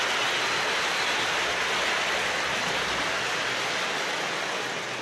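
Large arena crowd applauding, a steady dense clapping that eases off slightly near the end.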